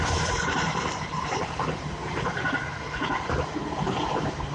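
JR 651 series electric limited-express train running past close by: the rumble of its wheels on the rails with a run of irregular clicks and knocks, loudest right at the start.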